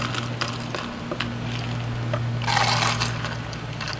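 Liquid poured from a metal jigger into a stainless cocktail shaker tin, with small metal clinks and a fuller pour about three-quarters of the way in. A steady low hum runs underneath.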